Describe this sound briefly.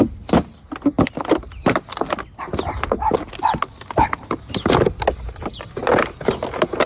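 Zamberlan GTX hiking boots stomping on cardboard boxes under a black plastic bag, crushing them flat.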